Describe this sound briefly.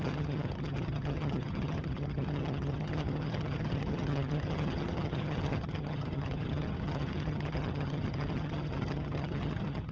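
Can-Am riding at road speed: loud, steady wind noise buffeting the camera's microphone, with the engine and road noise running underneath.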